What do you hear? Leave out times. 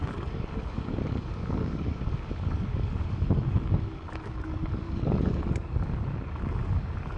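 Wind buffeting the microphone and road rumble from a moving Teverun Fighter 11 electric scooter, with a few sharp clicks and rattles.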